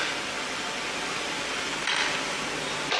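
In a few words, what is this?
breathing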